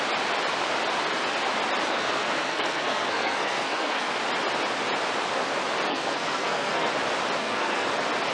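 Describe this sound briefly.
Big whitewater river rapids rushing, a loud, steady wash of water.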